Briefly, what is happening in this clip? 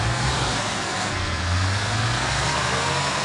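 Off-road 4x4 engines revving under load as they climb.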